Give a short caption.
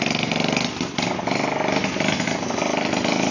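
Small single-cylinder engine of a custom fat-tyre Honda Chaly minibike running as it is ridden, its fast pulsing note rising and falling with the throttle.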